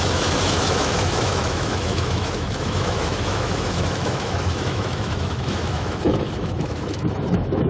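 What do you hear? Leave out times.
Hail and rain hitting a car's roof and windscreen, heard from inside the car.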